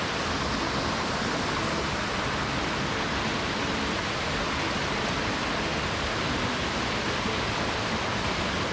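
Steady rush of water from a rocky mountain stream tumbling over stones.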